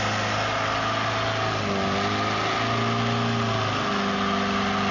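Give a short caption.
Engine of a 4x4 off-road race vehicle running at a steadily held speed.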